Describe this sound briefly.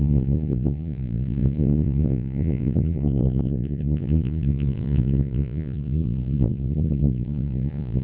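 Wind buffeting the camera microphone: a loud, low rumble that rises and falls in gusts throughout.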